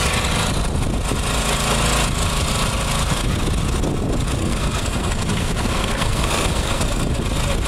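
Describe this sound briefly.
Strong stormy wind buffeting the microphone: a loud, continuous low rumble with a rushing hiss over it.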